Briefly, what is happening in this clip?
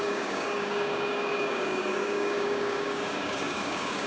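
Workhorse upright vacuum running steadily while being pushed over low-level loop commercial carpet, its motor giving a constant whine over the rush of air.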